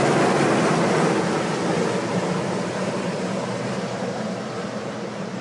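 Yellow Westland Sea King search-and-rescue helicopter flying away. Its rotor and turbine noise fades steadily as it moves off.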